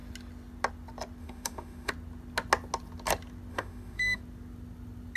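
Fieldpiece SC640 clamp meter giving short high beeps, twice in the second half about a second apart. Before them comes a run of small clicks and taps from the meter and its test leads being handled, over a faint steady hum.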